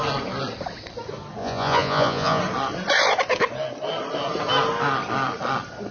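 A flock of chickens clucking and calling while they feed. A short burst of noise a little after three seconds in is the loudest moment.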